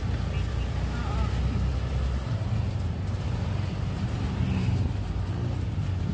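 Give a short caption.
Steady engine rumble and road noise of a moving open-sided motorized tricycle, heard from the passenger seat with traffic around it.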